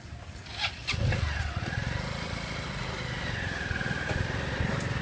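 A few light clicks, then about a second and a half in a motor vehicle engine comes in close by and keeps running: a steady low rumble with a high, slightly wavering whine over it.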